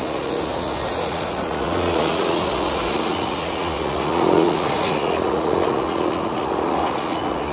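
Electric motor and propeller of a Hobbyking Flybeam Nightflyer RC plane buzzing in flight, swelling to its loudest about halfway through and then easing off a little.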